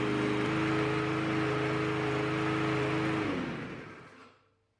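Craftsman M130 lawn mower's 159 cc OHV engine running steadily at its self-governed speed just after its first pull-start. About three and a half seconds in it cuts out and winds down to a stop, falling in pitch.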